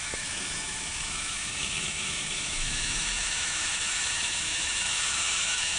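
Small DC motor of an AHM FP45 HO locomotive running at speed on wired-in power while a cleaning tool is held against its spinning commutator, giving a steady high whir with a hiss. The commutator is being cleaned of built-up carbon.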